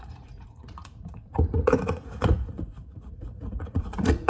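Scattered taps, clicks and knocks as a cold brew coffee bottle is set down on a kitchen countertop and its cap is handled, louder about two seconds in and again near the end.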